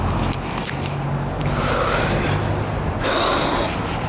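Two short, breathy snorts, the second and louder one about three seconds in, after a few faint clicks.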